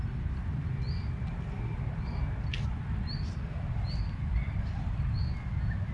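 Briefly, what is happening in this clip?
Outdoor park ambience at dusk.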